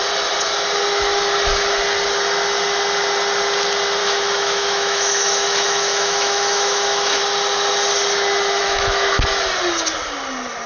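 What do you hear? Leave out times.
A vacuum motor starts with a rising whine and runs steadily, drawing helium out of a plastic bag through a hose to thin the helium layer over a loudspeaker.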